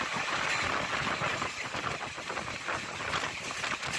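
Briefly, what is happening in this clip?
Passenger train running along the track, heard from an open carriage doorway: a steady rumble and rattle of the carriage and its wheels on the rails.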